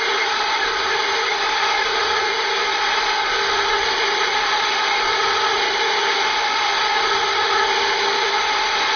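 Router spindle of a homemade CNC router running steadily with a high whine, its bit cutting MDF.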